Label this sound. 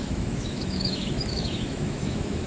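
bird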